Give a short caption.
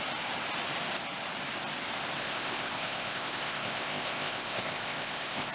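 Waterfall cascading over rocks: a steady rush of falling water.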